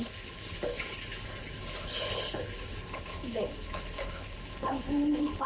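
Chicken pieces sizzling as they fry in oil in a wok, stirred with a spatula, with a brief louder hiss about two seconds in.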